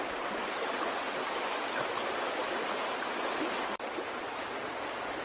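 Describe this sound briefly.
Shallow river running over stones.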